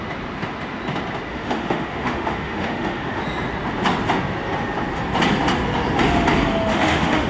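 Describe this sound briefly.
R142A subway train approaching and running into the station.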